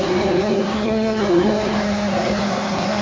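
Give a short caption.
Big-block Chevrolet V8 in a GMC Sonoma Pro Stock pulling truck, running at high revs under full load while dragging a pulling sled. The pitch holds steady.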